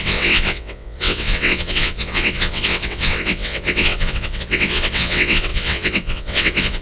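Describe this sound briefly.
Steady fast typing on a MelGeek Made68 Pro Hall-effect keyboard with Gateron KS-20 Magnetic White switches, aluminium plate and ABS double-shot keycaps: a dense stream of keystroke clacks, with a few short pauses now and then.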